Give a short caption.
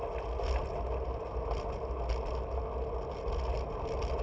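Steady wind rush and road rumble on a handlebar-mounted camera while cycling, with scattered rattles and knocks as the bike rolls over cracked asphalt.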